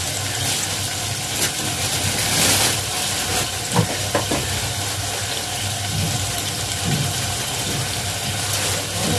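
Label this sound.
frying food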